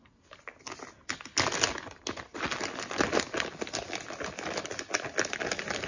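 Clear plastic zip bag crinkling and crackling as hands open it and handle the lace pieces inside. It starts about a second in and goes on as a dense, irregular crackle.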